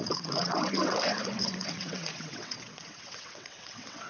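Kayak out on the water: a few short knocks against the hull, then a low hum that rises slightly and falls away, fading out about two and a half seconds in.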